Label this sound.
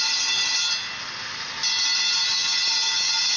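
power tool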